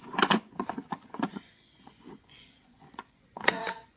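Plastic toy car clicking and rattling as it is pushed along a plastic toy track, then a short pitched sound about three and a half seconds in.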